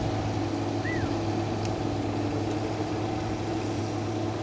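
Outboard racing hydroplane's engine running steadily at speed, heard from across the water as an even drone.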